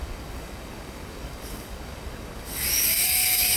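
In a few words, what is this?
electric drill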